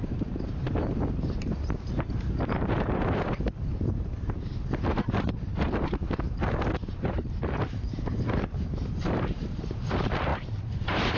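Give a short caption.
A pony galloping on turf, its hoofbeats thudding under heavy wind buffeting the rider-mounted camera's microphone.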